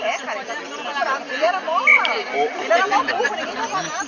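Several people chatting close to the microphone, their voices overlapping in casual conversation.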